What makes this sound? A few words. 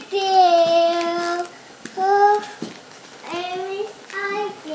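child singing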